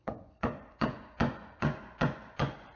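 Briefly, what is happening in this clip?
Bench chisel driven into black walnut by about eight quick, regular blows on its handle, chopping out the waste of a joint notch. Lighter cracks and scraping follow as the chisel levers the loosened chips out.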